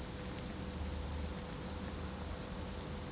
Solesmeser Str., Bad Berka, Deutschland - Binaural Sounds of Summer Nights Bad Berka
*Binaural - best listening with headphones.
This recording chronicles sounds of nature typical of summer nights juxtaposed against anthrophony. Sounds in the left and right channels exhibit acoustic energies and rhythmical textures.
In the sound: Helicopter engine, Cricket, soft winds, soft car engines in the background.
Gear: Soundman OKM with XLR and Adapter, ZOOM F4 Field Recorder.